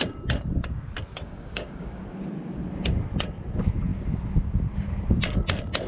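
Sharp metal clicks and taps from work on a broken jet ski trailer winch. They come scattered at first, then fall into a regular run of about three a second near the end.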